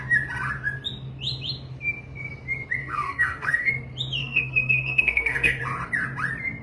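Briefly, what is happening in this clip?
White-rumped shama singing.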